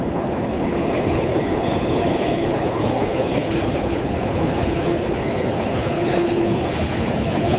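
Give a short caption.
Freight train's tank cars and boxcars rolling past steadily, their steel wheels running on the rails, with a faint steady tone coming and going through the noise.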